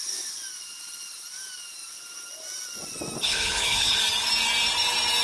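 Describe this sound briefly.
Foredom flexible-shaft rotary tool spinning a sanding drum against a wooden fish carving. Its whine wavers up and down in pitch as the drum bears on the wood.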